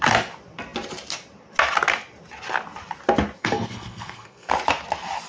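Hands handling cardboard phone packaging and paper inserts: irregular rustling, scraping and crinkling, with light knocks of cardboard and a plastic charger. The sharpest knock comes about one and a half seconds in.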